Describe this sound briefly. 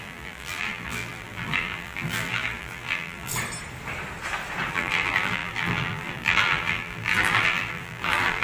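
Irregular metal clanks and scrapes from a foundry ladle trolley being pushed on steel floor rails.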